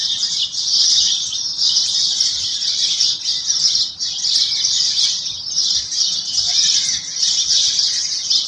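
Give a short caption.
Nature ambience: a steady high-pitched drone with scattered small bird chirps throughout.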